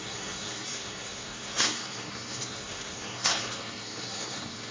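Vegetable processing line running: a steady mechanical hum from the stainless-steel mesh conveyor and its drive, with three short, sharp bursts about one and a half seconds apart.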